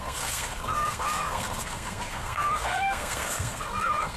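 Domestic chickens clucking faintly in the background: a few short calls spaced about a second and a half apart.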